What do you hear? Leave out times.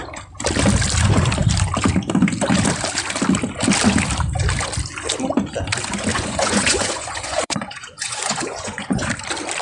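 Sea water sloshing and splashing against the hull of a small outrigger fishing boat, in irregular surges.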